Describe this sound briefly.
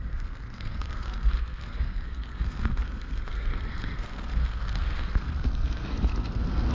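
Skis running through deep powder snow, a steady hiss of snow, under heavy wind buffeting on a body-worn camera's microphone from the skier's own speed.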